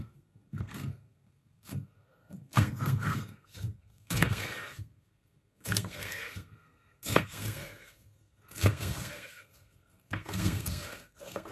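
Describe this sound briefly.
A knife slicing again and again through a thick slab of clear slime down to a wooden tabletop.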